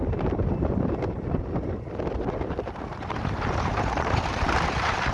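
Road rumble and wind rushing over the microphone from a moving car. A louder hiss builds over the second half.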